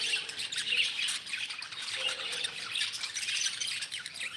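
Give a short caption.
A flock of caged budgerigars chattering continuously, a dense mix of many overlapping high chirps and warbles.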